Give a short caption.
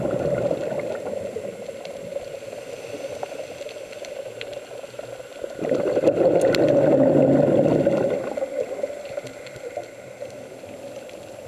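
Scuba diver's breathing heard underwater.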